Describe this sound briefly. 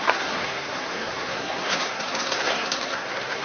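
Small stream rushing steadily around the angler, with light splashes and drips scattered through it from a hand cradling a rainbow trout in the shallow water.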